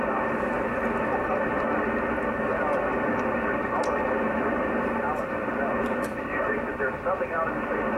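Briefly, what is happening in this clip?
An astronaut aboard the International Space Station talking over an amateur radio downlink: narrow, hissy radio audio with the voice partly buried in static.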